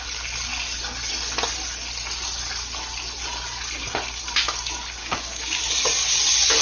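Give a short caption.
Cubes of vegetable frying in oil in a cast-iron skillet: a steady sizzle while they are stirred and turned with a spatula.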